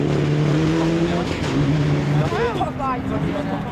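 Rally car engine running at high revs, its pitch stepping up and down with gear changes.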